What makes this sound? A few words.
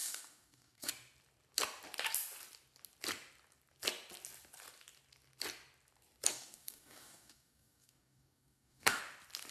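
slime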